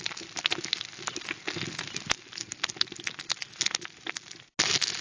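Banana-leaf parcels of fish frying in mustard oil on a hot iron griddle: a steady sizzle with dense, irregular crackling and spitting. It cuts out for a moment near the end, then comes back louder.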